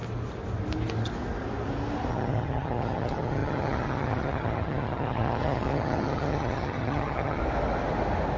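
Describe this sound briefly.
Steady low rumble of motor vehicles and street traffic, with a few faint clicks.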